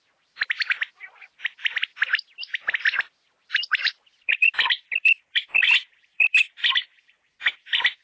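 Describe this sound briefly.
Common quail calling: short, clipped high notes repeated in quick groups of three or four, with denser runs of calls between.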